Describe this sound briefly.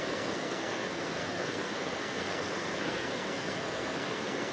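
Shallow river rapids rushing over rocks: a steady rush of white water.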